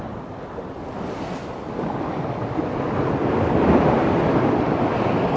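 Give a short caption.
Sailboat hull pushing through waves under sail, with water rushing and splashing along the sides and wind on the microphone.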